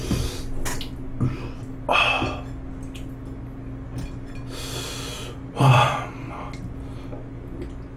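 A man breathing hard through his mouth while eating very spicy noodles: a few loud sighing exhales and gasps, the strongest about two seconds in and again about six seconds in, as he copes with the heat in his mouth.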